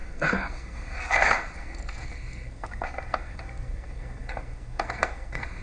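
A USB charger and its cable being handled and plugged in: a string of small plastic and metal clicks and clinks, with a louder brief scrape about one and a half seconds in.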